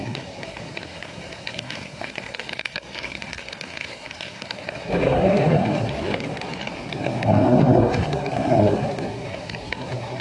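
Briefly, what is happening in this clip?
Heavy rain falling steadily.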